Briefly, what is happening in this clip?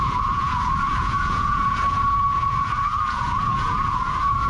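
Nacra 15 FCS hydrofoils humming at speed: a steady, high-pitched hum that wavers and creeps slightly upward, the pitch that marks about 21–22 knots. Under it, wind buffeting on the microphone and rushing water.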